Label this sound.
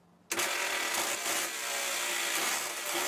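electric motor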